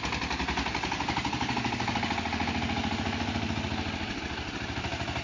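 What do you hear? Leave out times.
Small single-cylinder diesel engine of a wheeled mini tractor running as the tractor is driven, a rapid, even knocking from its firing strokes.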